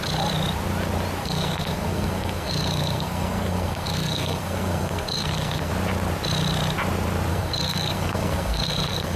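Ragdoll cat purring faintly and steadily, the purr swelling and easing about once a second with each breath.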